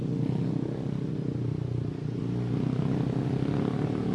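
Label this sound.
engine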